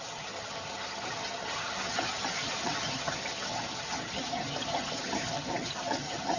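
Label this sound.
frying food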